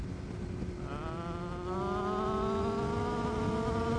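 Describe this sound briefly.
Yamaha FZR600R inline-four sport-bike engine heard from the rider's helmet.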